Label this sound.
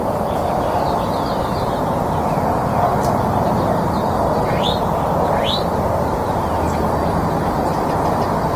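bird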